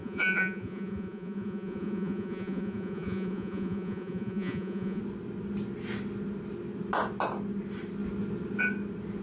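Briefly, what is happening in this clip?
A pair of kettlebells clanking against each other during slow repetitions of the double-kettlebell clean and jerk. Each rep gives a sharp double clank.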